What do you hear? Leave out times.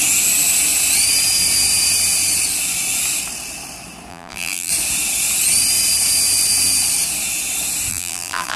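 A small coaxial toy RC helicopter's electric rotor motors whir at high pitch while it is held in the hand.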